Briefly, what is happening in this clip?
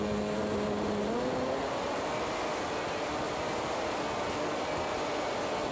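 Turbocharged 13B two-rotor rotary engine making a pull on a hub dyno.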